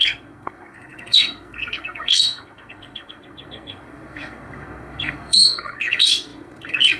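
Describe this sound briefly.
Budgerigars chirping.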